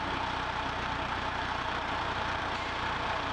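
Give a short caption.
Caterpillar 416 backhoe loader's diesel engine running steadily as the machine is driven slowly.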